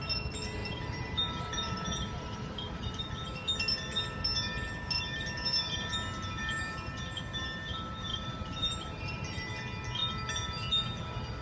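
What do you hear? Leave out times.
Chiming, bell-like tones ringing and overlapping, several held notes at once with light tinkling strikes above them, over a steady low rumble.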